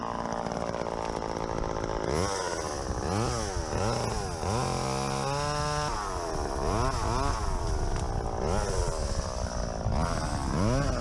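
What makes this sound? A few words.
chainsaw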